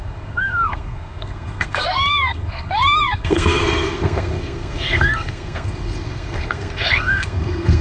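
Newborn kittens mewing: a dozen or so short, high-pitched squeaky mews, each rising and then falling in pitch, some in quick pairs.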